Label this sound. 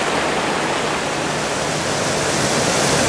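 river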